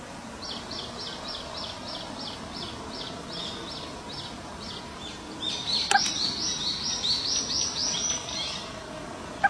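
Thrush nestlings begging in the nest: a regular series of high chirps, about three a second, then from about six seconds in a louder, faster chorus of overlapping begging calls that stops near nine seconds. A short sharp click sounds about six seconds in and another near the end.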